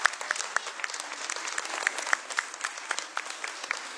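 Audience applauding: many hands clapping at the end of a dance performance.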